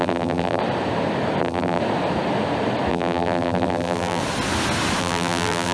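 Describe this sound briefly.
Whitewater river rapids rushing steadily.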